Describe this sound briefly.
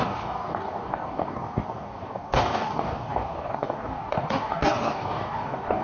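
Aerial firework shells bursting overhead: a string of sharp booms at irregular intervals.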